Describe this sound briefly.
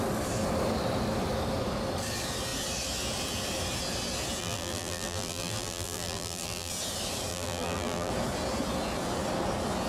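Scheuchzer Grizzly 104 L rail-grinding train grinding the rails: steady, loud machine noise with a constant hum.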